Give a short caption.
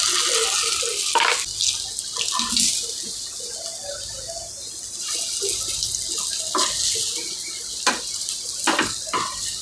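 Spoonfuls of moong dal batter frying in hot oil in a shallow pan.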